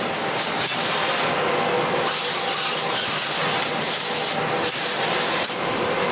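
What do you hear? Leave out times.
Automatic sleeve sealer shrink-wrapping machine running, a steady mechanical hiss with a faint hum underneath.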